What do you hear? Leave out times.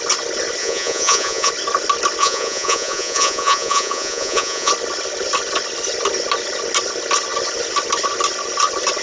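Moong and mash dal fritters deep-frying in hot oil in a steel kadhai: a steady sizzle with many small crackling pops.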